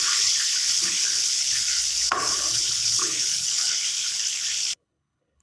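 Torpedo scad pieces sizzling steadily in hot oil as they finish frying, stirred with a slotted spoon, with a single sharp click about two and a half seconds in. The sizzle stops abruptly near the end.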